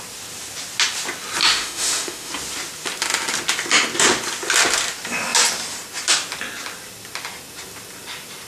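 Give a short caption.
Irregular clicks, taps and short rustles of a motorcycle helmet's plastic shell and padded interior being handled and worked on by hand.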